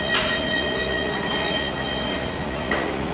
Zhengyi N. Rd., Sanchong Dist., New Taipei City - In the restaurant
In the restaurant
Sony Hi-MD MZ-RH1 +Sony ECM-MS907